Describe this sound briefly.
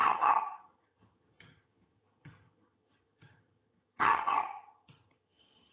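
Small dog in a pet carrier barking to be let out.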